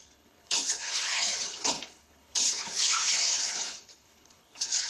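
Spatula stirring and scraping cooked rice in a metal pot: three scraping strokes of about a second each, with a sharp knock against the pot about two seconds in.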